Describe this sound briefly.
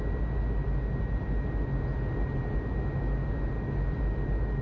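Steady cabin noise of an Airbus A320 in flight, heard from a window seat over the wing: a deep engine drone under a rush of airflow.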